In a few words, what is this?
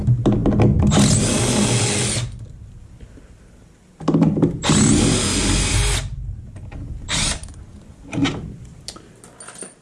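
power driver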